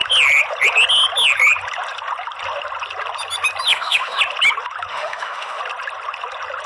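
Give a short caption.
Orange-headed thrush singing in six short bursts of quick, high sliding twitters (the 'ngeriwik' style).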